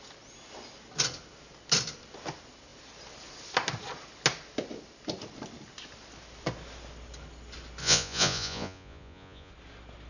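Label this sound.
toaster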